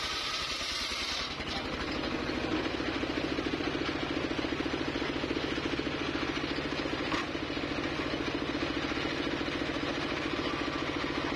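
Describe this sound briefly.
Homemade circular saw rig running steadily while sawing teak or sengon wood.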